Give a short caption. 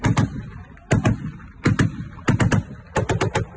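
Bursts of gunfire.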